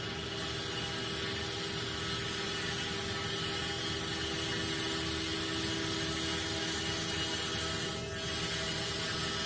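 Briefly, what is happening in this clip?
Comeva nesting CNC router's spindle running steadily while its cutter mills a circular groove in chipboard.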